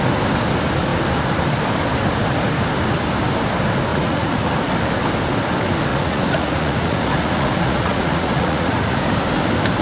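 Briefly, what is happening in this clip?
Fast, shallow river water rushing over a riffle, a steady unbroken wash of noise.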